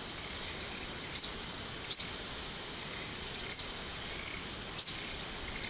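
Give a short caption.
Outdoor ambience: a steady high insect drone.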